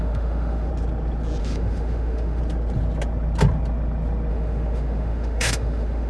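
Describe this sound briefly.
Ford Transit Custom van engine idling steadily, heard from inside the cab.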